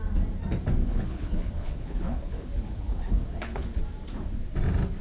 dry landscape garden, Daisen-in, Kyoto - walking the wooden floor
Kyoto, Kyoto Prefecture, Japan, 3 November 2014